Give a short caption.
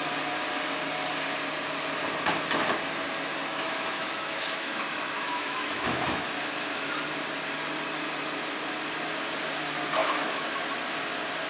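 CCC Labrie Automizer right-hand side-loader garbage truck running steadily while its automated arm lifts and empties wheeled carts, with about five short, sharp clanks as the carts and arm knock against the truck.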